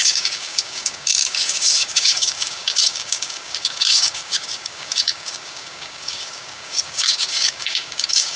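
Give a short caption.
Colored copy paper being creased and shaped by hand into an origami dog: irregular spells of crinkling and small crackles.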